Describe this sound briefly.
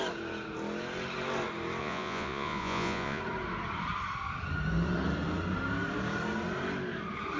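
A GMC Sierra single-cab pickup doing donuts: its engine revs up and down while the rear tires squeal and skid on the asphalt.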